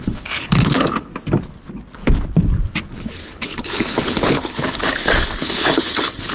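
Tree branches and leaves rustling, with scattered clicks and knocks, as they are handled to free snagged fishing jigs. A longer stretch of dense rustling in the second half cuts off suddenly.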